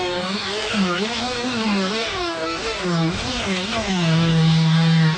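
Cordless oscillating multi-tool running loaded as its blade cuts into the boat's deck around the opened core section. The whine's pitch sags and recovers again and again as the blade bites, then holds steady and lower for about a second near the end.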